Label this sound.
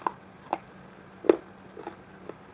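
clay pot chewing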